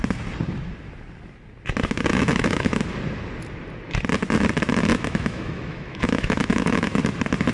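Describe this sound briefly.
Aerial firework shells bursting in a pyrotechnic display.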